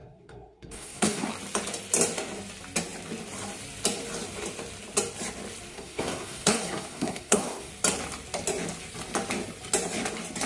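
Flat metal spatula scraping and stirring crab pieces frying in oil and masala in a metal kadhai, with sizzling. The scraping strokes start about half a second in and repeat every half second to a second.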